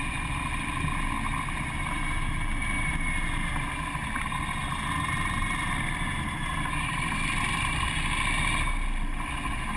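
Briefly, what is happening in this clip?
Harley-Davidson police motorcycle V-twin engine running at low speed, heard from a camera mounted on the bike, with other motorcycles of the pack close ahead.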